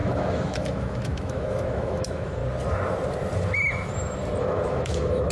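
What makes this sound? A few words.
volleyball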